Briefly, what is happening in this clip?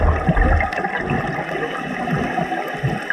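Underwater sound picked up through a camera's waterproof housing.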